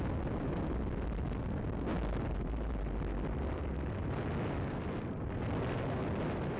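Strong wind buffeting the microphone high up on a parasail: a loud, unbroken, rumbling rush with no let-up.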